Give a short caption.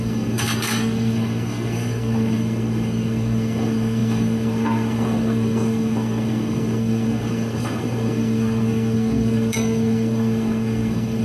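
Steady mechanical hum of kitchen equipment, even in pitch, with a few faint taps and clicks from hands working pasta dough and filling on a plastic cutting board.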